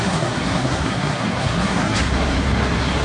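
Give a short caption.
Diesel front-end wheel loader engine running.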